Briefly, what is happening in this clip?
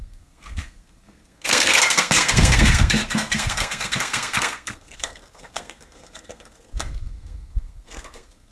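Small 3D-printed PLA ornithopter with a rubber-band-driven crankshaft: a few soft clicks as it is handled and wound.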